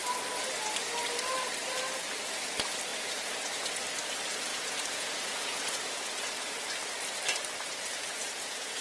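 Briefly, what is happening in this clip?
Heavy hurricane rain pouring down in a steady downpour.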